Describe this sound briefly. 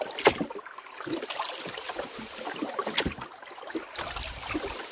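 Oars working a rowboat: water swishing with the strokes and a few sharp knocks.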